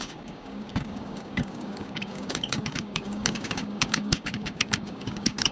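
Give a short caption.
Metal-on-metal clinks and knocks: a steel strut tube, jig and bar clamps being handled and set down on a steel welding table, in scattered clusters, over a steady low hum.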